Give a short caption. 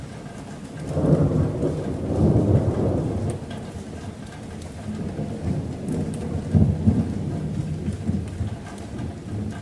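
Steady rain on a metal roof with a long roll of thunder.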